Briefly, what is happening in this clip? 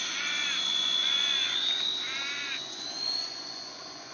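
Electric motor and propeller of a battery-powered model aircraft running as it is hand-launched.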